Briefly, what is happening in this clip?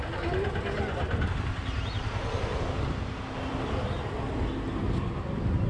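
Busy street ambience: road traffic running, with people's voices chattering in the background.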